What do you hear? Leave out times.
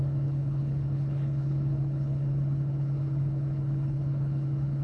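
Seismic shake table running with a transfer switch cabinet mounted on it: a steady low machinery hum under a continuous shaking rattle.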